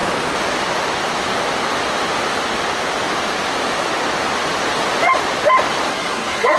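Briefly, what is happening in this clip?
Steady rush of river water.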